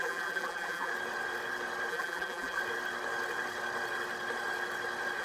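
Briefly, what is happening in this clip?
KitchenAid stand mixer running steadily, its flat paddle beating cheesecake batter as the eggs are mixed in: an even motor hum with a steady high whine.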